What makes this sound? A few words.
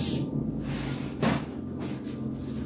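water tap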